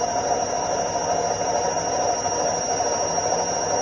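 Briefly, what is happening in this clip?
Front-loading washing machine running steadily in its spin cycle, an even hum with no change in speed.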